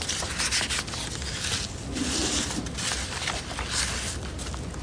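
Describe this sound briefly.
Paper pages of a handmade junk journal rustling and being turned, in short scattered rustles.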